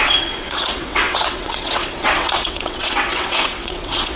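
Close-miked crunchy chewing: a person biting into and chewing crisp raw vegetables, with short crunches a few times a second.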